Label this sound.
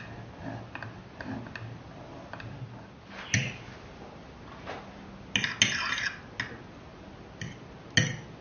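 fork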